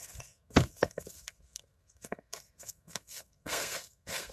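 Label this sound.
cardboard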